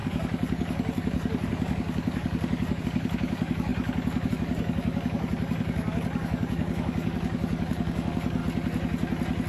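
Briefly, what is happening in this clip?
Homemade band sawmill running, its blade cutting lengthwise through a large log.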